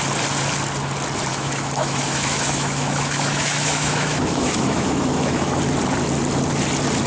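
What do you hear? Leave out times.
A steady engine hum over splashing water and wind noise on the microphone. The hum steps in pitch a few times and grows louder and fuller.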